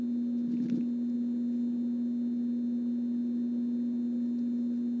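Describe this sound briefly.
Steady electrical hum, one unbroken low tone.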